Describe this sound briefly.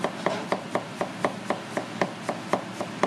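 A chef's knife slicing an onion on a plastic cutting board.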